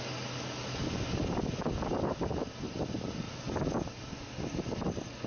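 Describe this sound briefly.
Chevy 4.8-liter V8 idling with a steady hum: a truck that has a multi-cylinder misfire code.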